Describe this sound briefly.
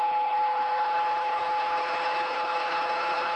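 30 hp Dresser LeRoi 30SSE rotary screw air compressor running: a loud, steady machine noise with several steady whining tones over a hiss.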